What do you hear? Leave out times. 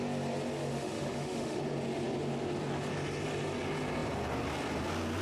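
Crate late model dirt race car's V8 engine running hard on a lap.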